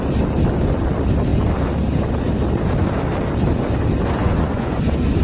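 Steady rush of a moving motorcycle on the highway: engine and road noise mixed with wind buffeting the microphone.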